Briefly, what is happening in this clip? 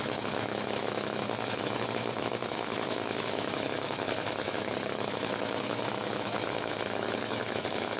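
Nitro-burning drag racing engine running a pit warm-up at a steady speed: a loud, fast, unbroken crackling clatter that does not rise or fall.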